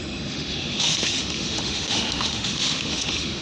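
Water sloshing and splashing in the shallows at the river's edge as a freshwater drum is released. About a second in comes a run of crackling splashes lasting some two seconds.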